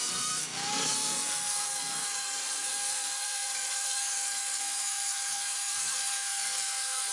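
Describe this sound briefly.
Small electric power tool running at a steady high pitch while it grinds or cuts metal, with a hiss over the tone.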